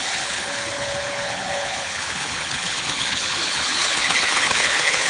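Lionel model train running on its track, a steady rumbling whir of wheels and motor that grows louder near the end as the locomotive comes round. A steady two-note tone sounds until about two seconds in.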